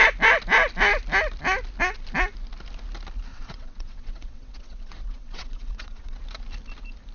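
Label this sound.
mallard quack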